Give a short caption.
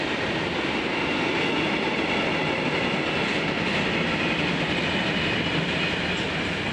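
Freight train of railway tank wagons rolling past close by, with a steady loud clatter of wheels on the rails that does not let up.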